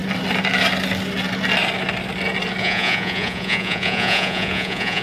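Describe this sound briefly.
Backhoe loader's engine running steadily under hydraulic load while a Dipperfox SC600 stump crusher attachment grinds, scrapes and cracks through a tree stump.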